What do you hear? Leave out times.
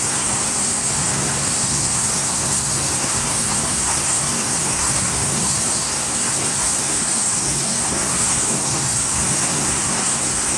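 Summer cicada chorus: a steady, high-pitched drone with no break, over a wash of hiss.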